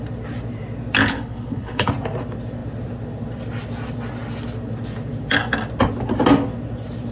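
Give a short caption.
Dishes and utensils clinking and knocking against each other and the stainless steel sink during hand washing: a few sharp clinks scattered through.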